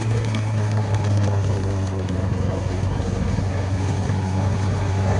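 Steady low rumble and hum of a small vehicle rolling over brick paving.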